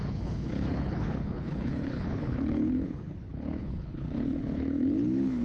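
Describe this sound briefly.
Motocross dirt bike engine heard from on board while it is ridden round a track, revving up and dropping off again and again, the pitch rising and falling with throttle and gear changes, over wind rush.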